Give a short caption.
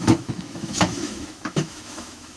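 Footsteps with carried gear clinking: a series of irregular sharp knocks and metallic clinks.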